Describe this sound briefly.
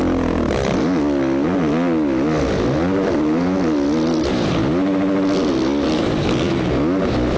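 Dirt bike engine heard up close on board, loud throughout and revving up and down over and over as the rider accelerates, shifts and backs off through the motocross track's jumps and corners.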